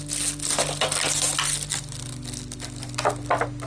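Clear plastic wrapping film crinkling and rustling as it is pulled off a cardboard box, dense for the first couple of seconds, then two sharp crackles near the end.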